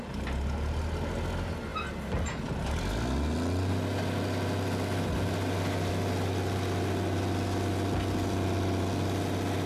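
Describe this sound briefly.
The diesel engine of a 1982 American LaFrance CTC garbage truck running.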